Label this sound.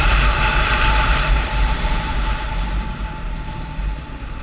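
vehicle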